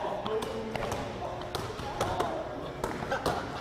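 Scattered thuds and slaps in a gymnasium: basketballs bouncing on the hardwood court and players slapping their sides, with faint background voices.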